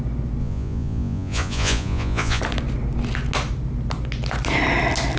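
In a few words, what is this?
plastic bag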